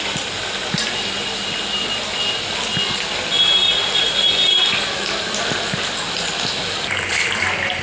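Batter-coated potato slices (aloo pakoras) deep-frying in hot oil: a steady sizzling and bubbling with scattered crackles. A faint high whistling tone comes and goes in the middle.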